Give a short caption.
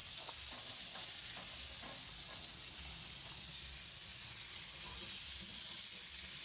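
Stuffed burger patties sizzling on a gas grill's grate: a steady, high-pitched hiss.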